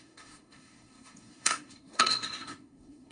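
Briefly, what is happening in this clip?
A few short, sharp knocks and clicks of a plastic milk bottle being picked up and handled on a kitchen counter, with quiet pauses between them.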